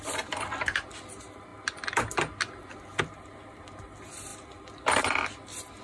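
Small metal parts and hand tools clicking and clinking in four short bursts while an angle grinder is being taken apart, with the loudest clatter near the end.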